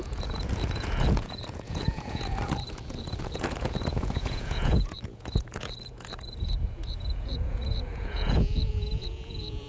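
Experimental ambient sound composition. A short, high, insect-like chirp repeats two or three times a second over scattered clicks, crackles and uneven low rumbling. A held tone comes in near the end.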